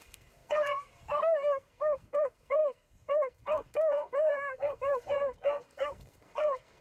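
Beagle hound giving tongue while trailing a rabbit's scent: a quick run of short, high yelping barks, about three a second, starting about a second in.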